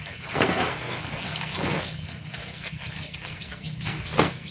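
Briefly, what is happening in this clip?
Dry banana leaves rustling and crackling as they are pulled off a leaf-thatched shelter, with many short sharp snaps.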